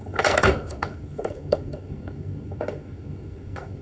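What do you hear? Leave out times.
Hard plastic clicks, taps and light rubbing as a Bandai DX Zero-Two Driver toy belt is handled and turned over in the hands: irregular scattered clicks, with a few brief scraping stretches.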